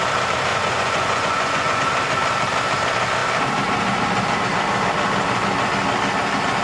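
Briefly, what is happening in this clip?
A few metal clinks of hand tools.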